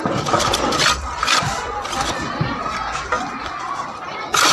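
Steel bricklaying trowel knocking and scraping on clay bricks and cement mortar as a brick is set in the course: a few sharp knocks, the loudest near the end.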